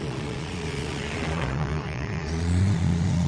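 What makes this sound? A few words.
diesel engine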